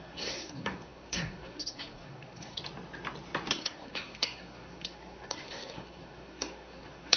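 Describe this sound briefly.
Spoon and fork clicking and scraping against a ceramic plate as rice and chicken are scooped up, with the mouth sounds of eating in between.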